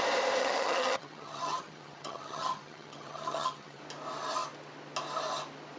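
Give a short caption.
Steel trigger guard blank being shaped: first a steady grind against a belt grinder.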